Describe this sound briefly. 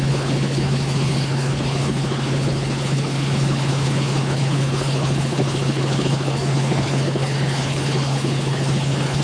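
Helicopter in flight heard from inside the cabin: a loud, steady drone of rotor and engine with a strong low hum.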